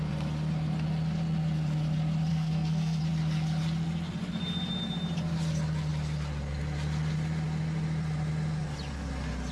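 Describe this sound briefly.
Hägglunds Bv206 tracked all-terrain vehicle driving past at low speed, its engine running steadily.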